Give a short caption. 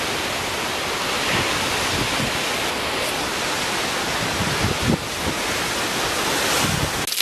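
Wind buffeting the microphone over surf breaking on rocks.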